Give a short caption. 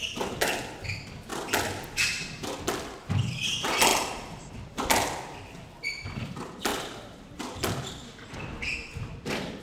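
Squash rally.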